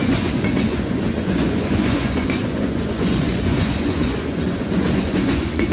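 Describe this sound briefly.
Freight cars of a passing train rolling by close up: a steady rumble of steel wheels on rail, with frequent irregular clacks as the wheels run over the junction switch.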